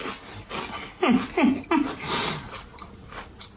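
Close-up chewing and crunching of a mouthful of homemade Cajun Sriracha chips, with small crackles and a brief crunchy patch just after the middle. Three short, falling 'mm' hums come in quick succession about one and a half seconds in.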